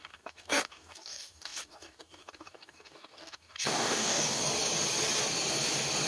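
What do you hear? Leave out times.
Close-miked sped-up mukbang eating sounds: chewing and biting spicy fire noodles and kielbasa, with scattered clicks of a fork on a glass tray.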